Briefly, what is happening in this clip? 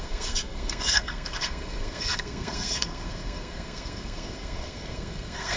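Fishing tackle being handled: rustles, clicks and light knocks in two bursts, over a steady low outdoor rumble.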